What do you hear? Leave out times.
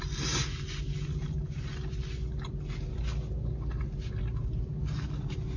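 A person chewing a mouthful of sushi with the mouth closed: soft, wet chewing clicks over a steady low hum.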